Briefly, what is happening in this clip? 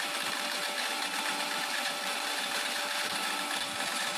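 Electric motor of a Raspberry Pi–controlled robot vacuum cleaner running steadily with a mechanical whir.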